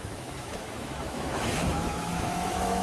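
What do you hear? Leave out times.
Kawasaki Ninja ZX-25R's 250 cc inline-four engine under way, with wind rush.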